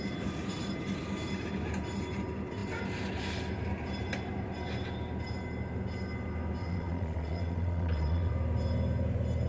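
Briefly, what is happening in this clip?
Passenger cars of a diesel-hauled excursion train rolling slowly past at close range.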